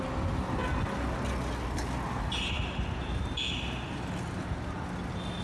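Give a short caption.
City street traffic noise: motor vehicles running steadily.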